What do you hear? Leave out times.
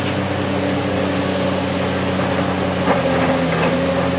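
A tracked hydraulic excavator's diesel engine running steadily under working load, its pitch shifting a little as it works.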